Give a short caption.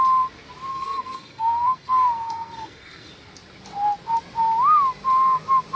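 A person whistling a slow tune: one clear tone held in short notes with small slides up and down, broken by frequent sharp clicks.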